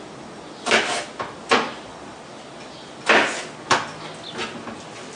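Kitchen handling noises: about five separate sharp knocks and bumps, the loudest a little past halfway through.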